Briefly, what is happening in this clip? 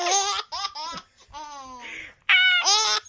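Infant laughing in repeated short bursts of high-pitched laughter, each burst falling in pitch.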